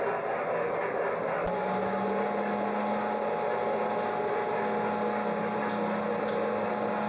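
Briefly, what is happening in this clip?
Steady whirring of a small electric motor.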